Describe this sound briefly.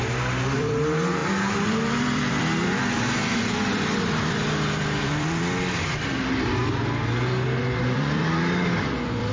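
1983 Yamaha SS 440 two-stroke snowmobile engine, heard from on board.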